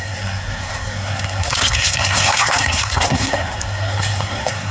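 Live fish splashing and thrashing in the water of a fishing cooler for a second or two, ending in one sharp knock, the cooler lid being shut.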